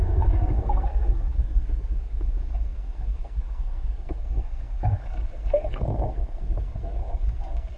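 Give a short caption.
Muffled underwater sound picked up by a submerged camera: a steady low rumble of moving water, with gurgling and bubbling that comes and goes in several short stretches.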